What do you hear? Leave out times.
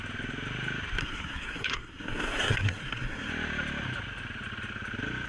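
Dirt bike engine running under way on a rough trail, its pitch rising and falling as the throttle opens and closes, heard from a helmet-mounted camera.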